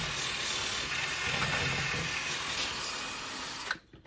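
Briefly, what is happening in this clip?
Cordless Hitachi drill spinning a wire brush against rusty steel on a car's underbody: a steady, scratchy, whirring scrape as the rust is cleaned off around plug-weld holes.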